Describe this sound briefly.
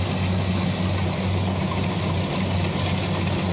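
Kubota DC-70 rice combine harvester's diesel engine running steadily under load as it cuts standing rice, growing slowly louder as the machine comes closer.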